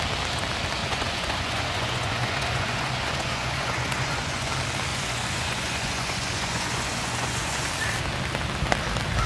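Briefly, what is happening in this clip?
Steady rain falling over a flooded, fast-running river, the rain and rushing water blending into one even hiss.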